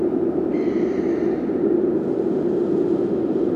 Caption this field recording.
Über uns rollen die Strassenbahnen. Eine Kinderschar kommt vorbei. 1987